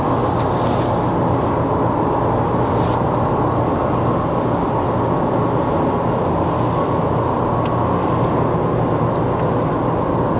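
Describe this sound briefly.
A steady low mechanical drone with a few constant hum tones, unchanging in level throughout.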